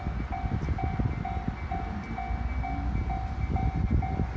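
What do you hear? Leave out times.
Japanese railway level-crossing warning bell ringing in a steady, rapid repeating pattern.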